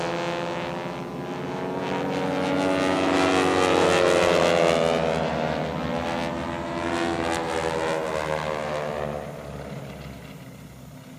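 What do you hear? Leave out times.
A formation of North American T-6 Texans, their radial engines and propellers running hard, swelling and fading over several passes.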